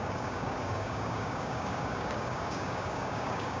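Steady street traffic noise, an even rumble with no distinct events.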